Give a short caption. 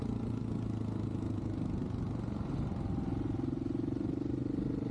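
Motorcycle engine running under way.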